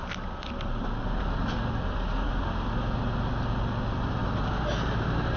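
Mercedes-Benz Citaro C2 Euro 6 city bus's diesel engine idling, a steady low rumble, with two sharp clicks about half a second in.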